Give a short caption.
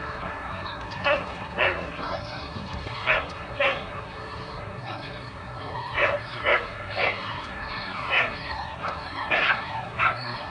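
A dog barking over and over in short, high-pitched barks, singly and in quick pairs or triplets, at an uneven pace.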